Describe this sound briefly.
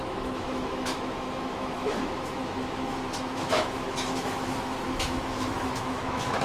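Inside a tram under way: a steady running hum with a constant electrical tone, broken by a few sharp clicks and knocks.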